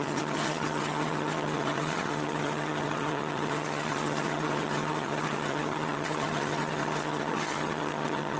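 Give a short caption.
Fire engine siren winding down.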